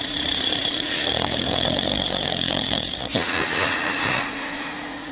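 Sleeping boxer dog snoring: one long drawn breath, then a shorter one about three seconds in. A loud hiss of static comes in right at the end.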